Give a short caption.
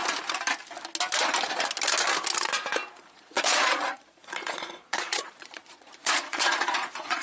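Metal cans being dropped into a bag, clattering and clinking against one another in a dense run of knocks.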